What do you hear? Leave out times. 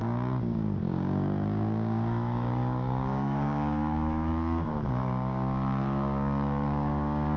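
Yamaha Y15ZR's 150 cc single-cylinder engine, fitted with a 62 mm big-bore block and an aftermarket R9 exhaust, pulling hard under way.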